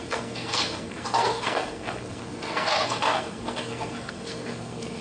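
A baby making several short, breathy fussing and mouth sounds while tasting a spoonful of food, then going quieter.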